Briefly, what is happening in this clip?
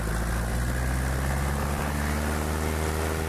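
A Piper Super Cub on amphibious floats: its flat-four piston engine and propeller run steadily at low taxi power.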